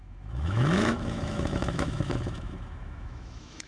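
A car engine revving: its pitch climbs quickly about half a second in, then it falls away into a rumble that fades over the next few seconds, with a few sharp clicks.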